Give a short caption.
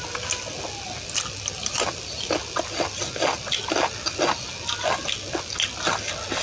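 Wet chewing and mouth smacking over a mouthful of rice and dal, with the squish of fingers mixing rice into dal.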